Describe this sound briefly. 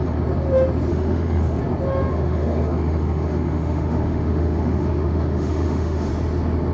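The Cummins ISC straight-six diesel of a 1999 NovaBus RTS transit bus, heard from on board, running with a steady low drone.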